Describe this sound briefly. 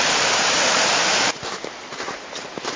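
Steady rush of a mountain stream cascading over rocks.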